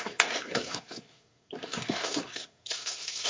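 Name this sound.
plastic bag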